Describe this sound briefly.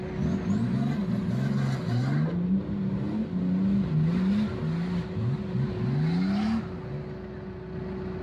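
V8-swapped Nissan Patrol Y60's engine revving hard in the mud, its pitch climbing and dropping over and over.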